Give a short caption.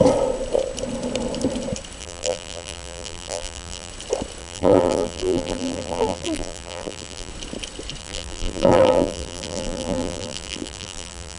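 Underwater water sounds.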